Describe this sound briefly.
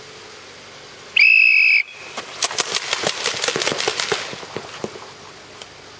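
A short, loud whistle blast starts the paintball game.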